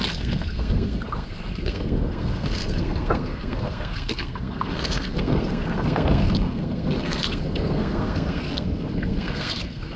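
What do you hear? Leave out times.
Kayak paddle strokes dipping and splashing in the water, repeating steadily over a continuous low rumble.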